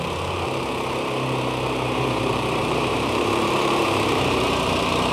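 The small engine of a homemade tracked ATV running steadily as the vehicle drives across snow.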